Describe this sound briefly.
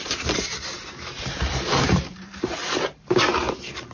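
Cardboard box and paper being handled: irregular rustling and scraping as a printed card is taken off the box, the box opened and a leaflet picked up, with a few louder scrapes.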